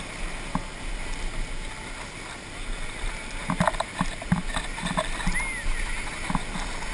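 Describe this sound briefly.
A board sliding over packed, tracked-up snow: a steady scraping hiss with irregular knocks and clatters, and some wind on the microphone.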